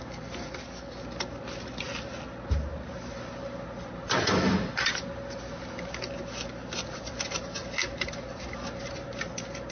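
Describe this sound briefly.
Scattered clicks and knocks of hand work on a wiring connector and the belt drive of a diesel engine that is not running.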